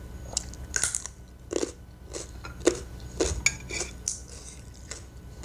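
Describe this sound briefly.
A person chewing and biting fried rice and sides, with many small crackly mouth sounds, and a metal spoon and fork scraping and clinking on a ceramic plate between mouthfuls.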